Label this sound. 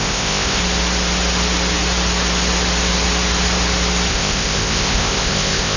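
hiss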